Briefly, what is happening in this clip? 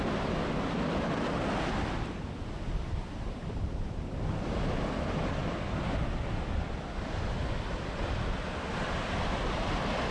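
Sea waves breaking and washing up a sandy beach, the surf swelling and fading with each wave.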